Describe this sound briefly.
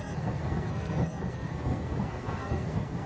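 In-cabin running noise of an MTR East Rail Line R-train, a Hyundai Rotem electric multiple unit, moving at speed: a steady low rumble of wheels on rail and car body, with a faint steady high tone above it.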